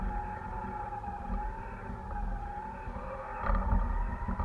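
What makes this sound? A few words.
wind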